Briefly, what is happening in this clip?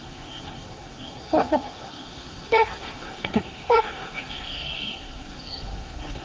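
Trumpeter swans calling: short, horn-like honks, about a dozen spread through the stretch, some in quick pairs. Faint high chirps sound now and then, and a low rumble comes and goes underneath.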